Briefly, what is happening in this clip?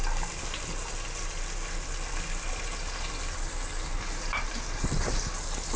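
Sliced onions sizzling in hot oil in an aluminium pressure cooker as they are fried for tempering, with scattered taps and scrapes of a wooden spatula stirring them against the pot.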